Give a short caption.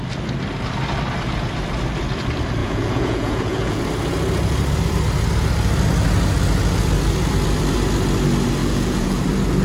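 Automatic tunnel car wash heard from inside the car: soft-cloth brushes scrubbing over the windshield and roof amid spraying water and foam, a steady wet churning.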